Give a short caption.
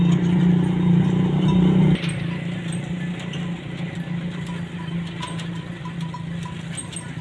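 Small bells on a flock of sheep and goats clinking here and there as the animals walk.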